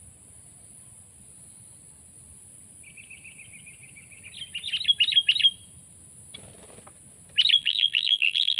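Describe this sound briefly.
Sooty-headed bulbul (kutilang) calling.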